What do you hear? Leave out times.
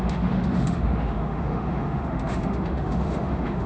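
Low steady rumble inside a car cabin, with scattered faint clicks and rustles as a sandwich is handled and eaten.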